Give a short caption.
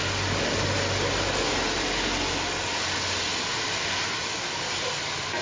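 Onion, carrot, capsicum and potato sizzling in freshly added oil in a camp oven over a gas burner, stirred with a wooden spoon; a steady hiss, with a low hum beneath it for a little over half the time.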